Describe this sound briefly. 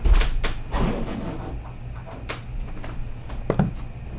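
Scattered small clicks, knocks and rustles of objects being handled, as a small metal pendant is fetched and set down on an open magazine.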